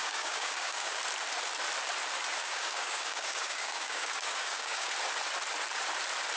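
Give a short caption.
Steady rain: a dense, even hiss of many drops, with sharper single drop ticks scattered through.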